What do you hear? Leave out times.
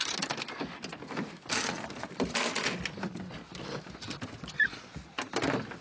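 Hounds being let out of an aluminium dog box onto a pickup bed: claws scrabbling and pattering on the bed.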